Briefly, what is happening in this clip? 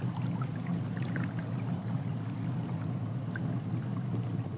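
Steady low rumble and water sounds from a boat moving slowly along a calm forest river, with faint scattered high chirps over it.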